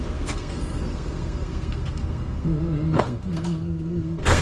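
Steady low rumble of idling truck engines at a loading dock, ending with a short, loud door noise about four and a half seconds in.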